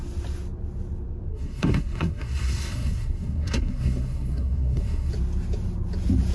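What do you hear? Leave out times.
Car idling while stopped at a light, heard from inside the cabin as a steady low rumble.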